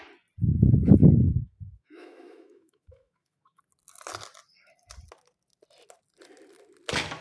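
A durian's spiky husk being pried apart by hand, the fibrous rind and pith splitting with crunching, tearing sounds in several separate bursts. A loud, low-pitched burst lasting about a second comes near the start, and shorter crackling ones come about halfway through and near the end.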